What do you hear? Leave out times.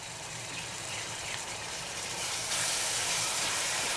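Chopped tomatoes frying in oil with onion and spice masala in a metal wok, sizzling steadily while a wooden spoon stirs them.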